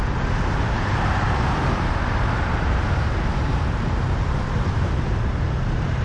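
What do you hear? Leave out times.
Honda Rebel 500's parallel-twin engine running steadily at road speed under heavy wind rush on the bike-mounted camera's microphone.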